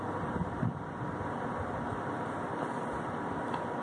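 Steady background hiss with a faint steady tone and no distinct events: continuous room noise of the kind a running fan or air conditioner makes.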